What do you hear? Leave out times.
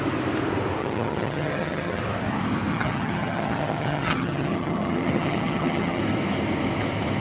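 Steady urban outdoor rumble of city background noise.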